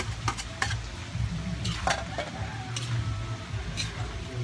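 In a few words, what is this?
stir-frying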